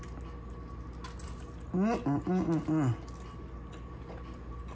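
A woman's voice for about a second in the middle: a short string of four or so sounds that the recogniser did not pick up as words. Faint light clicks and rustles of handling come before it.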